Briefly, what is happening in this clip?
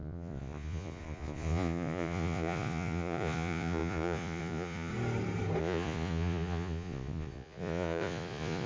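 Chevrolet pickup truck engines revving and accelerating, the pitch rising and falling several times.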